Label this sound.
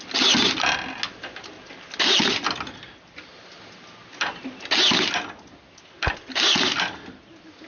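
nail gun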